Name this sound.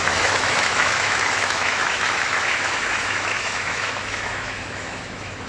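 applause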